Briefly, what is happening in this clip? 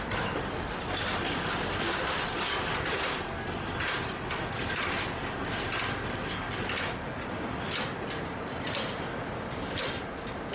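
Freight train wheels clicking and clanking over rail joints as a Soo Line diesel locomotive slowly pulls a heavy-duty flatcar away, the train noise gradually fading.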